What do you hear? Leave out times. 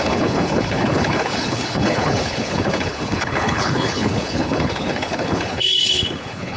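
Motorcycle riding in slow street traffic: steady engine and road noise.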